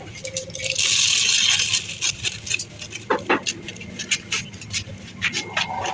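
Soft handling noises around a plastic bowl of thick bait batter: a brief rustle about half a second in, then scattered light clicks and taps, with the silicone spatula stirring the wet batter near the end.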